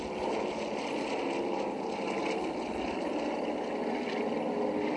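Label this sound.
aircraft engine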